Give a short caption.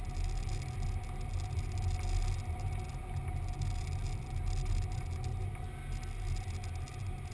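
Car driving slowly, heard as a heavy, steady low rumble of engine and road with a faint steady hum, picked up by a camera mounted on the outside of the car.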